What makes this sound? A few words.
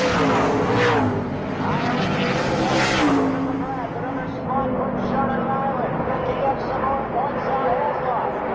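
race car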